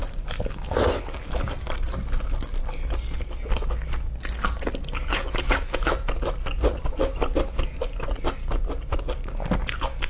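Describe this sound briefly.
Close-up eating sounds: biting into and chewing sauce-glazed meat on the bone, a dense, irregular run of bites, chews and sharp mouth clicks.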